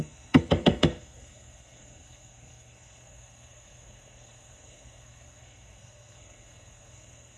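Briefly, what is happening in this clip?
Scattered knocks and taps of metal pliers and small jars on a wooden workbench while jig heads are dipped in powder paint. There is a single sharp knock, a short soft hiss, a short cluster of knocks, and later a quick run of several taps.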